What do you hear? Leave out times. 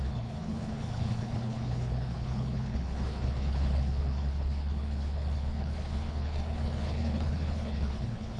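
Scania N94UB bus's rear-mounted diesel engine running as the bus drives, heard from inside the passenger saloon.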